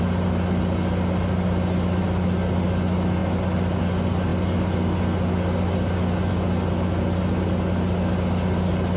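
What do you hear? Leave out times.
Diesel locomotive engines running steadily with a deep hum, as a Metrolink commuter train moves alongside.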